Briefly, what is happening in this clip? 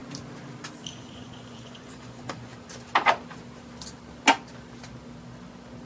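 Sharp clinks and taps of a small glass jar with a metal lid being handled and set against the stove.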